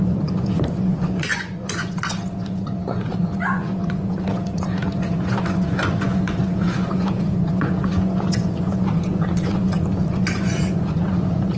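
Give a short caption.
Knives and forks clinking and scraping on dinner plates as two people cut and eat, many short clicks scattered through, over a steady low hum.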